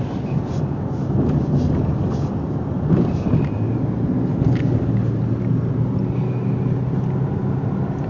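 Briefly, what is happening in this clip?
Car engine and road noise heard from inside the cabin while driving, the engine note rising and falling as the car speeds up and slows, with a few short knocks.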